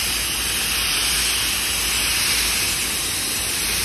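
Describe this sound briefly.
Pneumatic mini polisher running steadily while buffing fresh paint, its compressed air hissing.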